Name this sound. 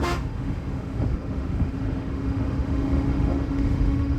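bus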